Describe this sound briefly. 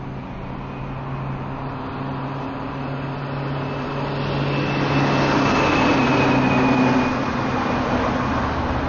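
Street traffic ambience that fades in from silence: engines run steadily while vehicles pass in several swells.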